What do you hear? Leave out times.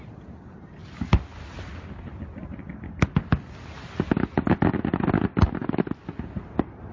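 Aerial fireworks shells bursting one after another.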